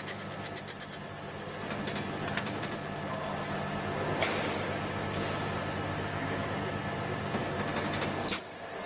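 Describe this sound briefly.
PROFAB Stitch Pro seam welding machine running a weld.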